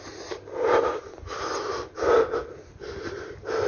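A person breathing audibly close to a phone's microphone, about four breaths a second or so apart.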